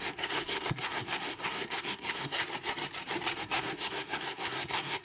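Peeled raw potato grated fast on a stainless steel box grater, a rapid rhythmic rasping of about six strokes a second.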